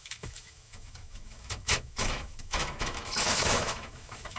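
Handling noises as things are moved about: a few short knocks, then a loud scraping noise lasting about half a second, about three and a half seconds in.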